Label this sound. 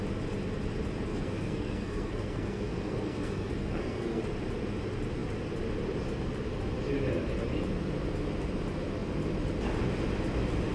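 background noise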